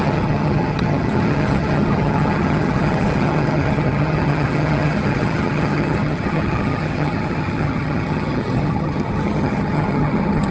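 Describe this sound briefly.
Steady car road noise heard from inside the cabin while driving: a constant rumble of engine and tyres on the pavement.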